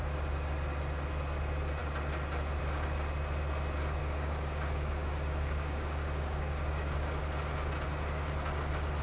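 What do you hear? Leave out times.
Heavy truck's engine droning steadily with road noise, heard from inside the cab while cruising at highway speed.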